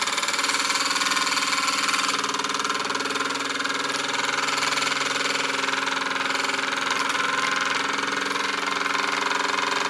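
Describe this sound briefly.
SEL Junior 1530 toy steam engine's single oscillating brass cylinder running at high speed, its exhaust beats coming so fast they merge into a steady pitched drone. The burner has been raised closer to the boiler to drive it this fast.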